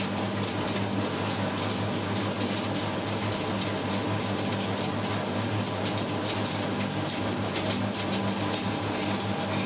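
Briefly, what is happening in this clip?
Naswar mixing machine running steadily: a constant motor hum under a continuous rattle and clatter as its paddle churns the moist tobacco mixture in the steel drum.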